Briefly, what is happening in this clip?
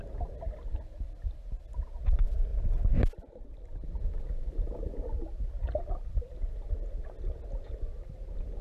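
Muffled underwater sound picked up by a camera in a waterproof housing: a constant low rumble of water with a murky wash above it, broken by a few sharp knocks.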